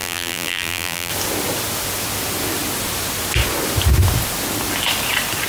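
Metal spoon working a ceramic bowl of chopped pico de gallo and spooning it onto nachos: faint wet clicks, then one sharp clink about halfway through, followed shortly by a soft low thud.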